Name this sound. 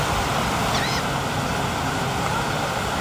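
wind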